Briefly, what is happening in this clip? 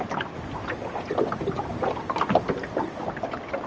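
Small waves lapping and slapping irregularly against a boat's hull, with some wind on the microphone.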